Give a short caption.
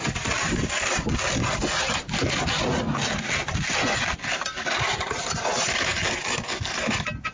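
Steel trowel scraping and spreading cement mortar on concrete blocks.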